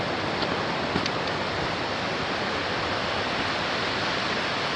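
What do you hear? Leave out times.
Whitewater rapids rushing over boulders: a steady, even wash of water noise. A few faint footfalls on the dirt trail tick through it now and then.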